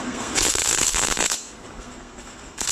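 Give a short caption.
Wire-feed (MIG) welding arc crackling and sizzling in a string of short bursts, about a dozen separate tack welds with pauses between them.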